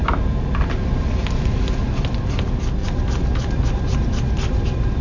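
Phillips screwdriver turning the screws that fasten an ink manifold into the printhead housing: a scatter of small, light clicks and ticks as the driver tip works in the screw heads, with hands handling the unit.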